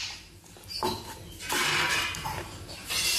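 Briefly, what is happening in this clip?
Wooden spatula stirring and scraping thick pickle gravy around a nonstick pan.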